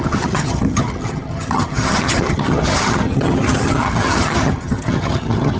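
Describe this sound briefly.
Cardboard shipping box being opened by hand: flaps scraping and bending and packing being pulled out, an irregular rustling and crinkling with a few sharp knocks.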